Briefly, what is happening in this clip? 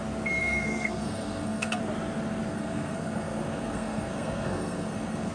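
Mitutoyo CNC coordinate measuring machine running a measuring program with a steady hum.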